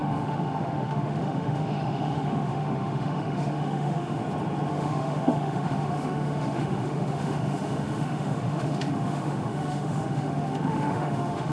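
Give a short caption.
Dubai Metro train running between stations, heard from inside the car.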